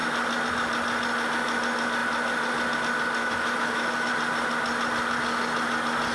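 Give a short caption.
Heavy-duty all-geared vertical milling machine taking a face-milling cut on a steel die block: a loud, steady cutting noise with constant high whining tones.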